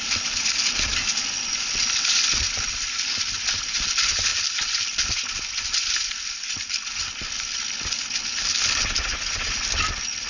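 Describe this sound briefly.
Mountain bike riding over a trail covered in dry leaves: the tires crunch through the leaves while the bike rattles and clatters over bumps, with wind buffeting the microphone.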